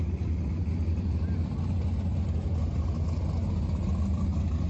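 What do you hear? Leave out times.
A field of dirt-track race cars, modifieds and stock cars, running laps together on a dirt oval.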